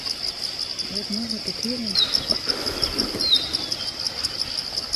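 Insects chirring steadily in a high, pulsing trill, with a few short, falling bird chirps over it.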